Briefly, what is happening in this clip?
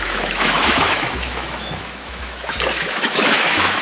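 Small waves of seawater washing in over rocks in shallow water, in two splashing surges.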